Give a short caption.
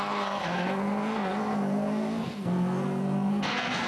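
Toyota Celica GT-Four ST165's turbocharged 2.0-litre four-cylinder engine driven hard, the revs climbing and dropping again and again.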